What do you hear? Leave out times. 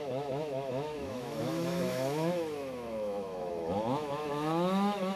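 Two-stroke chainsaw cutting up felled branches, the engine revving up and dropping back again and again.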